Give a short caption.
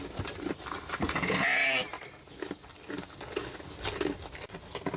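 A young goat eating dry feed pellets from a metal bowl: many short crunching clicks.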